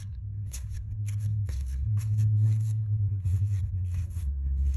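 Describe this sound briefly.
Magic.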